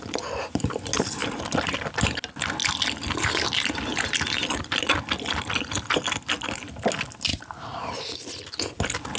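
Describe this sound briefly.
A person eating close to the microphone.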